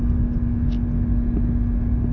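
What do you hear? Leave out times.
Small boat motor running with a steady hum and low rumble.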